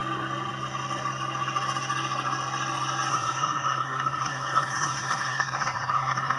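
Rice combine harvester running steadily while cutting standing paddy: a steady engine hum with the whir and rattle of the working machine, a little louder in the last few seconds.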